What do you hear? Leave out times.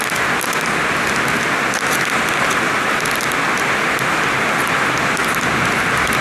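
Steady background hiss.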